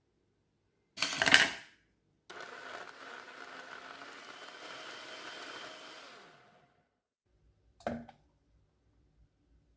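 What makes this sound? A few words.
water tap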